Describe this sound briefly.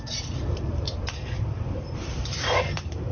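Metal spoon scraping and clinking against a frying pan as cacao seeds are stirred, dry-roasting over a wood fire until they are nearly done. The strokes are irregular.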